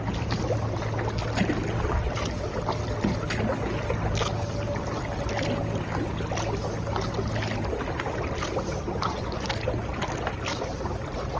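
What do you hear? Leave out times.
Kayak being paddled: paddle blades dipping into the water with irregular splashes and drips, and a few louder knocks.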